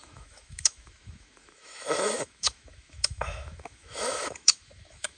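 A person slurping soup off a metal spoon twice, about two and four seconds in, with sharp little clicks of the spoon and lips in between and chewing.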